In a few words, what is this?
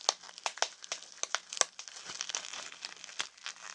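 packing material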